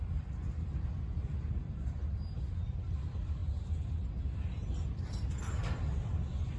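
Steady low rumble of a freight train's covered hopper cars rolling past on the rails. A brief brighter noise, likely wheel noise from the cars, rises over it about five and a half seconds in.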